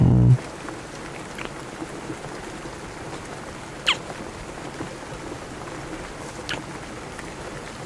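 Close-up soft kisses: a few separate wet lip smacks spaced a couple of seconds apart, over a steady bed of rain. About half a second in comes a short low hum, the loudest sound here.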